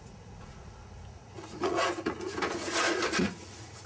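Small steel portable gun safes being handled and shifted against each other, scraping and rubbing, with one sharp knock about three and a half seconds in.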